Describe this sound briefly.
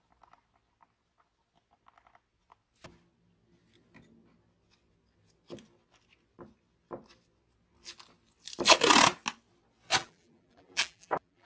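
Masking tape pulled off the roll and torn into short strips, with rustles and light taps as the strips are pressed onto a wooden saw handle.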